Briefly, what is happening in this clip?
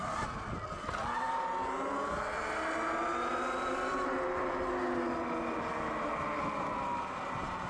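Sur Ron Light Bee X electric dirt bike's motor whining.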